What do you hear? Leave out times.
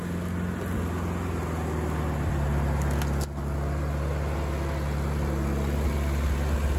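1967 GAZ-69's four-cylinder side-valve engine running under load off-road, its pitch rising and falling with the throttle.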